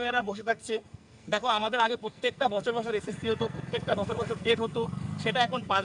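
A man speaking in Bengali to the camera. Under his voice, from about three seconds in until shortly before the end, a motor vehicle's engine passes with a low, pulsing rumble.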